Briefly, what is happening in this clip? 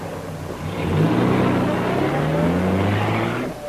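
Car engine accelerating away.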